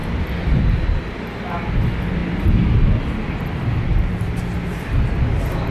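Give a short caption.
City street ambience: a steady hum of traffic and engines, with passers-by talking.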